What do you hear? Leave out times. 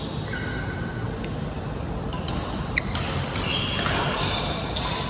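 Badminton play on an indoor court: sneakers squeaking on the court floor in short high chirps, and a series of sharp racket-on-shuttlecock hits.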